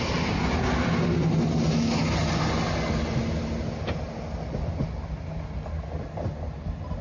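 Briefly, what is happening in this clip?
Chiltern Railways Class 168 diesel multiple units running along the platform.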